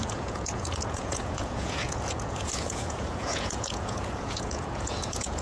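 Sulphur-crested cockatoo eating on a person's shoulder: irregular small crunches and clicks of its beak working the food.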